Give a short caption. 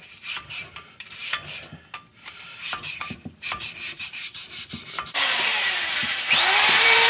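Scraping and clicking of a small hand tool working in the holes of a cast-iron cylinder head.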